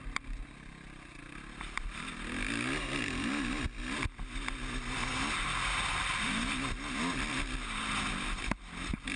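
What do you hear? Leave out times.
Sport quad's engine heard from the rider's seat, revving hard and shifting through the gears on a dirt track. Its pitch climbs and drops again and again.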